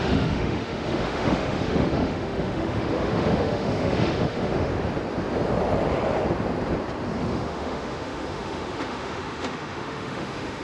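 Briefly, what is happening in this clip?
A BMW R 1150 RS's boxer twin running on the move under heavy wind noise on the microphone.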